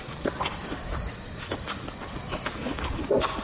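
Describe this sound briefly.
Close-up chewing of soft, sticky Sichuan sweet potato skin.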